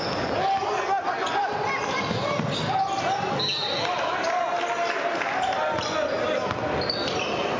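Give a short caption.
A basketball being dribbled on a hardwood gym floor, with voices of players and spectators in a large gym.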